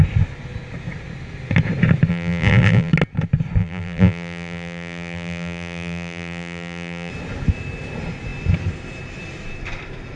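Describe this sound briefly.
Aircraft engine and propeller noise heard from inside the cabin of a skydiving plane.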